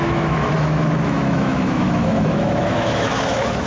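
Ferrari 360's V8 engine running at low revs as the car drives past close by, the revs climbing near the end.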